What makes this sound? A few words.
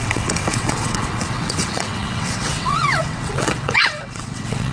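dog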